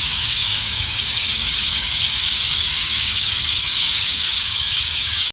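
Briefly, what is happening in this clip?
Dense, continuous chatter of a large flock of birds roosting together in one tree, many calls overlapping into a steady high hiss.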